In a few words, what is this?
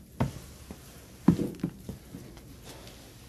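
handling noise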